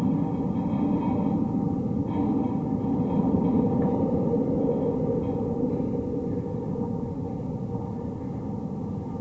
(GF) Metal wire fence vibrating in the wind
I attached a Geofon to a metallic fence securing a radar installation in Paljassaare Estonia. You can hear a lot of wind affecting the overall structure, making it vibrate.
Careful with clipping! In the end I hit the metal a few times to check on the resonance.
Recorded on a MixPre6 with a lowcut at 160Hz on high gain, so you can hear some noisefloor from the recorder.
hits, geofon, wind, contact, rumble, metal